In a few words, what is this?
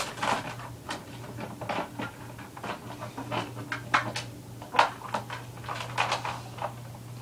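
clicks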